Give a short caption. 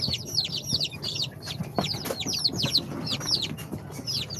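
A brood of day-old chicks (Brahma, bantam Cochin, Sultan and İspenç) peeping nonstop: many high, rapid, downward-falling cheeps overlapping from the whole group.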